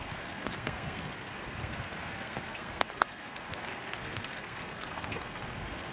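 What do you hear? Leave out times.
Steady light rain falling.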